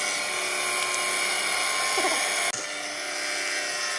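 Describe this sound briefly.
Band saw running with a steady high whine as its blade cuts slots into a hardwood block.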